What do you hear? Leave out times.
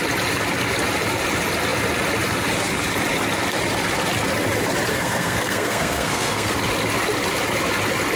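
Small mountain creek running steadily, water trickling and splashing over a log cascade.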